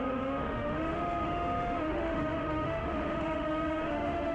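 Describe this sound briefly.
Drone's electric motors and propellers whining loudly, heard from close by on the drone's own camera, with steady wind rush.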